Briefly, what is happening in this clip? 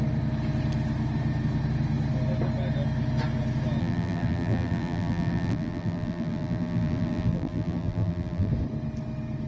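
Diesel engine of a heavy work truck running steadily at constant speed, with a couple of faint knocks.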